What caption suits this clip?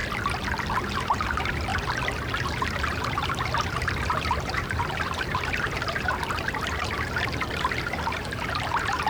Soundscapes > Nature
A quick recording of water flowing through a small stream at Cannock Chase, Staffordshire. Distant traffic hum in the background. Zoom H6 Studio. XY Mics.
flowing, outdoor, flow, field-recording, nature, stream, water